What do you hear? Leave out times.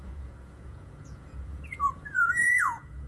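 Black-naped oriole (kepodang) singing.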